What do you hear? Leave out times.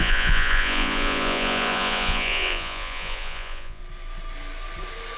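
Corded electric jigsaw running as it cuts through plywood.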